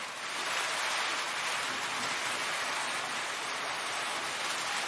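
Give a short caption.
Heavy rain falling steadily, a dense even hiss.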